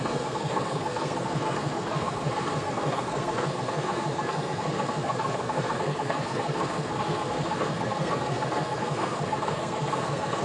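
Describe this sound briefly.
Ivatt Class 2MT 2-6-2T steam tank locomotive 41241 working a train up the line: a steady, fast, even run of exhaust beats with a steady note running through it.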